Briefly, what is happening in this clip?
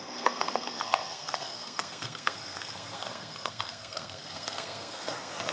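Hornby Class 3F Jinty OO gauge model locomotive running along the layout track.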